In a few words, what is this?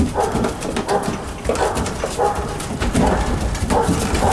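bell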